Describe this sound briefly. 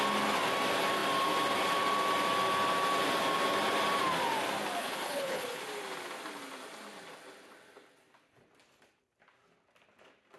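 Hoover Guardsman C1631 commercial upright vacuum's motor and fan switched on.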